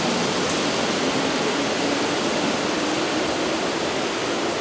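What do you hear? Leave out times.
Steady hiss of heavy rain over a departing Keihan 2400 series electric train.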